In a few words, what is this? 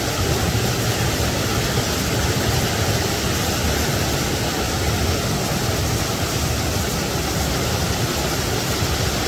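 waterfall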